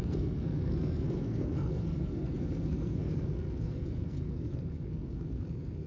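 Steady low rumble inside the cabin of an Airbus A321-200 airliner, the noise of the aircraft under way, easing a little toward the end.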